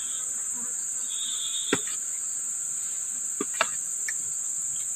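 Steady, high-pitched drone of forest insects, with a few faint clicks now and then.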